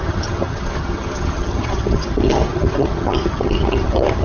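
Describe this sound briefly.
Close-miked chewing of sausage and rice cake from a sotteok skewer: continuous wet mouth clicks, with a few louder sharp smacks scattered through.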